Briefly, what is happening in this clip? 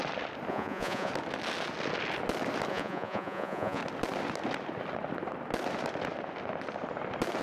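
Many fireworks going off at once: a continuous, dense crackle of bangs and pops, with louder sharp reports scattered irregularly throughout.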